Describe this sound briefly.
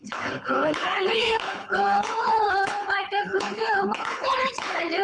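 A woman singing unaccompanied, with hand claps keeping time.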